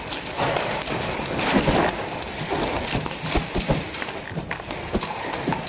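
A pair of nunchaku swung fast, whooshing through the air in repeated swells, with many irregular sharp clacks and knocks.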